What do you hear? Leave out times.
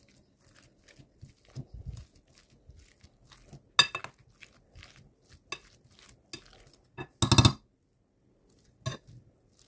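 Boiled potatoes being mashed in a glass bowl with a metal potato masher: soft mashing punctuated by irregular sharp clinks of the masher striking the glass.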